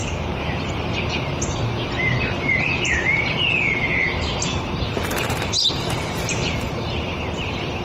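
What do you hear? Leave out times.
Sparrow chirping.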